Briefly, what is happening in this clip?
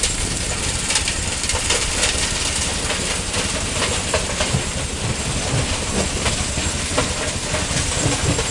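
Stone-crushing plant running: a steady loud mechanical rumble and rattle from the crusher and conveyor machinery.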